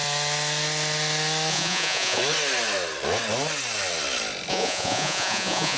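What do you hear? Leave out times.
Two-stroke chainsaw bucking logs into firewood rounds. The engine holds a steady pitch through each cut, with the throttle blipped up and down between cuts, about five cuts in all.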